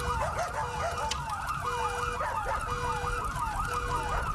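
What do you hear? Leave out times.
Several emergency-vehicle sirens sounding at once over a low rumble.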